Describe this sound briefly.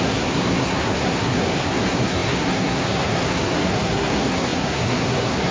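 Steady rushing of a large multi-tiered waterfall, water pouring over rock ledges into a pool.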